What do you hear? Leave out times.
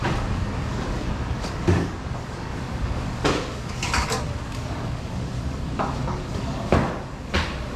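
Irregular knocks and clatters of fruit being cut and plastic clamshell trays being handled on a stainless-steel counter, over a steady low hum.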